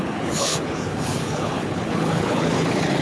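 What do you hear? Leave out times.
Outdoor background with a motor vehicle engine running.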